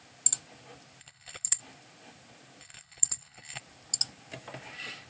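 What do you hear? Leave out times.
Computer mouse clicks.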